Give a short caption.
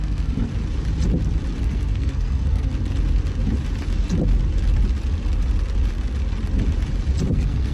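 A car driving in rain.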